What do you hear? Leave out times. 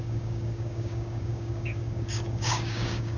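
Pencil sketching on paper: faint, quick scratchy strokes coming in clusters, over a steady low hum.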